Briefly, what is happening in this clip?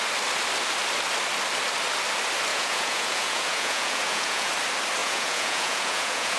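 Rushing water of a shallow, rocky mountain river pouring over boulders and riffles: a steady, even rush with no let-up.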